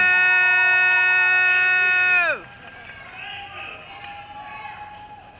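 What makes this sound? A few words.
voice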